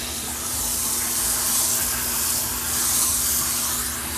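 Handheld shower head spraying water onto a wet dog's coat in a bathtub: a steady hiss of spray that swells and dips a little as the stream moves over the fur.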